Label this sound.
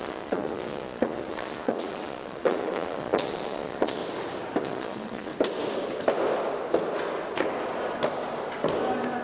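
footsteps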